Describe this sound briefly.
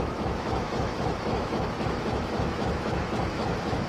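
A narrowboat's traditional Petter McLaren B2 diesel engine running at a steady cruising speed, with an even, regular beat.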